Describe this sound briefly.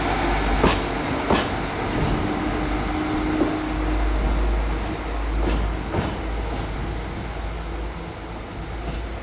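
West Midlands Railway diesel passenger train running past along the platform.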